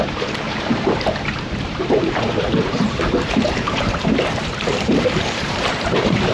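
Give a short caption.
Small waves lapping and slapping against a fishing boat's hull in irregular little splashes, over a steady hiss of wind.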